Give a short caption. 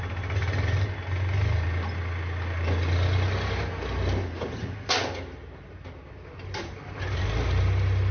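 Powertrac 439 tractor's diesel engine running steadily, with a few sharp knocks along the way.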